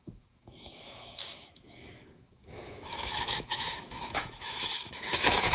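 Rustling handling noise with scattered small clicks and knocks as items and packaging are moved about. It starts as a few isolated clicks and builds into a denser rustling from about halfway, loudest near the end.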